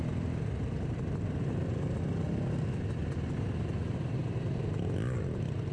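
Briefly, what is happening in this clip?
Yamaha YZ250 two-stroke dirt bike engine running as it is ridden, its pitch rising and falling with the throttle.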